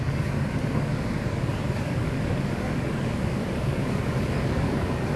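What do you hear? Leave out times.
Mercedes-Benz coach's diesel engine idling with a steady low hum, while the bus stands ready to leave.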